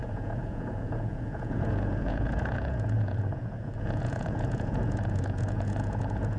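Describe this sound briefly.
Steyr-Puch Haflinger's air-cooled two-cylinder boxer engine running steadily under load, heard on board while driving on a gravel track, with tyre and rattle noise over the drone.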